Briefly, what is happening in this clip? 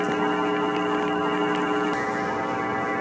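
Steady electrical hum, a stack of even, unchanging tones.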